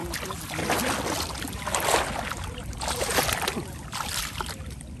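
Water sloshing and splashing in uneven surges.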